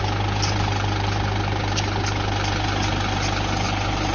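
Engine of a 30-seat bus idling with a steady low hum.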